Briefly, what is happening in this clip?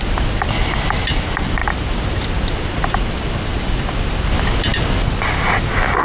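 Underwater sound of cave-diving gear: faint scattered clicks and knocks of equipment.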